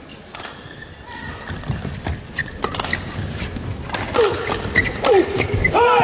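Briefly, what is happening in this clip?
Badminton hall between and during a point.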